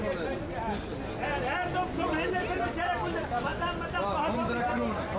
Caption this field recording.
Flors barates! Cheap flowers! Flores baratas!